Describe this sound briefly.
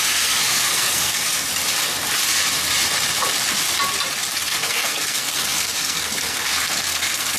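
Pork and vegetables stir-frying in sesame oil in a pan.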